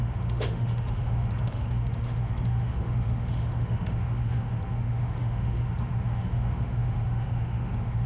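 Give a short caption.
Steady low background hum.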